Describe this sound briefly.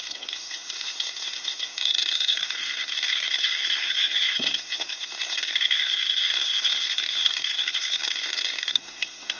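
High-voltage hiss from a magnetron run at tens of kilovolts from a flyback transformer, with a Geiger counter clicking rapidly as it picks up the X-rays the tube gives off.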